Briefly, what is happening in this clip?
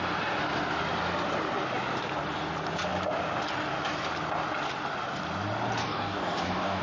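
Jeep WJ Grand Cherokee driving slowly through swamp water, engine running under a wash of splashing water from the tyres.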